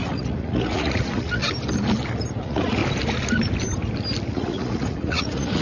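Lake water lapping and splashing against a hand-rowed boat as a boatman rows it across the lake, with short splashes every second or so.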